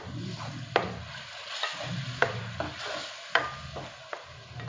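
Ground onion-tomato masala sizzling as it fries in ghee in a metal kadhai, stirred with a metal ladle that scrapes and clinks against the pan about once a second. This is the masala being bhuna (sautéed) until it cooks down.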